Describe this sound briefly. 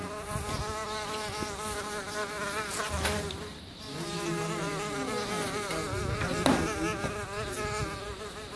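Small motorised insecticide fogger running with a steady, slightly wavering buzz, blowing mist through its nozzle into a drain pit. A few sharp knocks sound over it.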